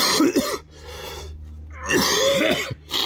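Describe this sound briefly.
A man coughing in fits.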